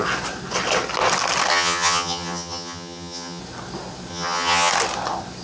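Paper liner of a fried-chicken bucket and a plastic carry bag crinkling as hands open and handle them. The crinkling comes in two bouts, one about a second in with a sharp crackle at its start, and a second near the end.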